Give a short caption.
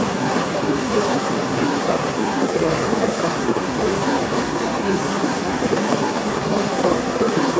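Bow wave of a Hurtigruten coastal ship's steel hull, a steady rushing and splashing of water as the bow cuts through the sea.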